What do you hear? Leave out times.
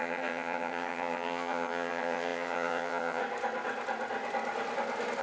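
O scale model of Chesapeake & Ohio Allegheny steam locomotive No. 1650, its onboard sound system playing a steady steam-exhaust chuff.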